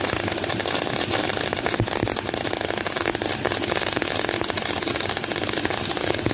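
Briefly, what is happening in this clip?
Electric arc welding: the arc crackling and sizzling steadily.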